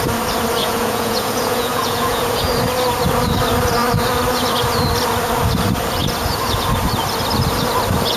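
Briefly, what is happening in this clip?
Honeybees buzzing steadily as they forage on the flowering catkins of a goat willow.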